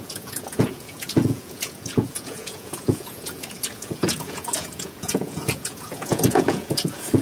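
Scattered light taps and knocks at an irregular pace, with a louder knock about six and a half seconds in.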